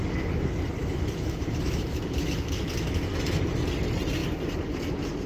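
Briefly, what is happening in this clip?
Freight tank wagons rolling slowly past at close range.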